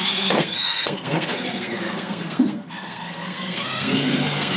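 Radio-controlled monster truck running flat out down a straight drag lane: a whine of electric motor and gears that rises in pitch in the first second, over a steady rush of tyres and drivetrain.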